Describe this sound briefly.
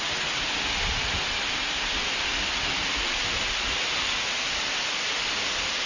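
Tall waterfall plunging into a pool, a steady rushing roar of falling water with no breaks.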